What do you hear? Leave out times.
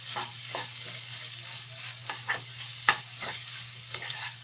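Sliced bitter gourd and egg sizzling in a granite-coated wok while a spatula stirs and scrapes it in quick strokes.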